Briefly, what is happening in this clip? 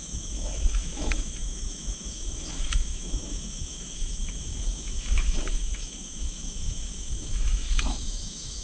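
Steady high-pitched drone of rainforest insects, several pitches layered, over a low rumble, with scattered soft clicks and knocks.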